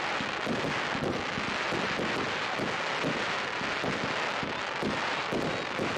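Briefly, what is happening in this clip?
Aerial fireworks display: a dense, continuous run of rapid bangs and crackling shells going off one after another.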